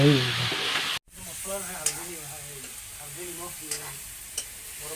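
Food frying and sizzling in a pot over a wood fire while being stirred, with three sharp clicks, typical of a spoon striking the pot. Quiet voices talk underneath, and the sound cuts out briefly about a second in.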